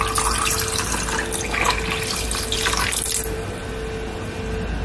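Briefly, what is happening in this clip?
Lemonade pouring in a steady stream from a jug into a glass of ice, splashing as the glass fills.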